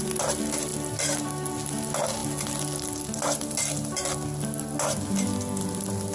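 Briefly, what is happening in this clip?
Shallots, garlic and chilies sizzling in hot oil in a metal wok, stirred with a metal spatula that scrapes and clinks against the pan at irregular intervals, about a dozen times.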